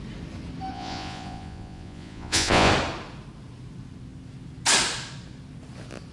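Two sharp bangs that ring off briefly: a loud one about two and a half seconds in and a weaker one about two seconds later. A short, faint steady tone comes just before the first.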